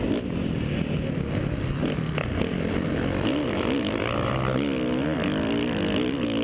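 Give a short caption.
A 50cc youth motocross bike's engine, heard close from the rider's helmet, revving up and down continuously with the throttle as it is raced over a dirt track.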